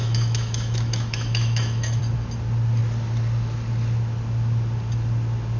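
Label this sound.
fork and bowl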